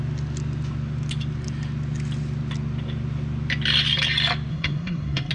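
Light clicks and ticks of small metal parts and tools being handled, with a short scrape about four seconds in, over a steady electrical hum.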